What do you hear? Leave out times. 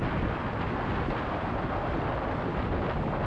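Loud, steady wind rushing over the microphone of an electric scooter riding along a road at speed, swelling and easing a little. There is no engine sound.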